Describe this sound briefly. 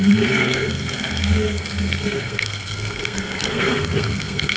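Underwater ambience picked up by a submerged camera.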